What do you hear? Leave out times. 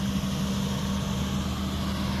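A steady low hum like an idling engine, with a broad steady rushing noise over it that fits floodwater running along a channel.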